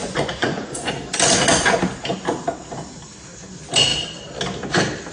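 Hand wrenches working the nuts and bolts of a bearing puller on the front wheel hub: irregular metal clinks and scrapes, busiest a second or two in, with a sharp ringing clink about four seconds in and another near five.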